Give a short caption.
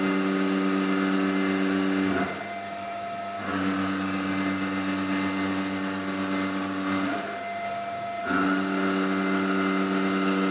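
Kyocera MFH high-feed milling head, a five-insert 50 mm cutter at 1100 rpm, taking shallow fast passes across hardened stainless steel on a CNC mill.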